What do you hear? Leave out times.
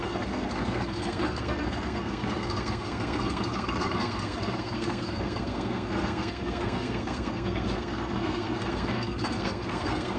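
Metal lathe running steadily, its motor and gear train whirring as the chuck turns a steel workpiece.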